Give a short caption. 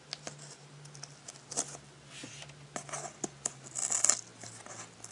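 Fingernails picking and scraping a lump of hardened hot glue off a cardboard surface: scattered small clicks and scratches, with a faint low hum underneath.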